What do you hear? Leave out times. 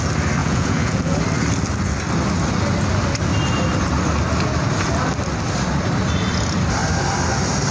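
Steady road traffic noise: a constant low rumble with a hiss over it, with no single event standing out.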